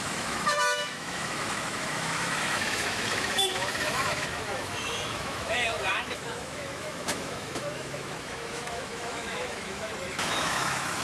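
Busy street ambience: a crowd of people talking over traffic noise, with a vehicle horn tooting briefly about half a second in.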